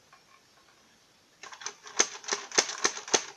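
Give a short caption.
Plastic Lego bricks of a life-size Lego P-90 model clicking and rattling as it is handled.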